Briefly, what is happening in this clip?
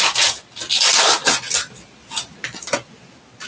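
Foil trading-card pack wrapper crinkling and tearing open.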